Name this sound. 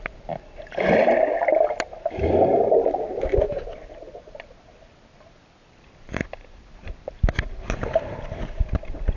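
water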